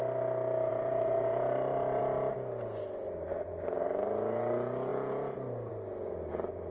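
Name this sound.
car engine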